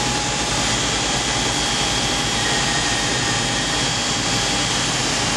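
Vibratory rivet-cleaning machine running: a loud, steady mechanical drone with a fast rattle underneath and a constant whine, as the vibrating tray shakes blind rivets to sift out metal chips and dust.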